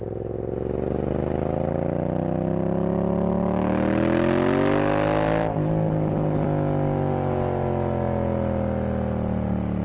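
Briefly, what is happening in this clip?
2015 Yamaha MT-07's CP2 parallel-twin engine through a full race exhaust system.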